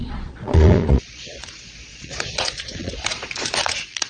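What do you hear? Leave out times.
Cellophane wrapping of a flower bouquet crinkling and crackling in short bursts as a cat noses at it.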